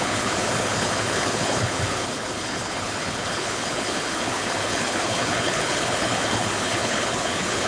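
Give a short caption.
Centerless grinding machine grinding a steel bar: a steady, even noise of the abrasive wheel cutting the metal that starts suddenly and holds level, with a faint high whine.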